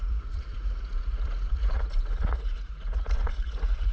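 Wind rumbling on the microphone over the steady rush of sea water, with a faint knock about two and a half seconds in.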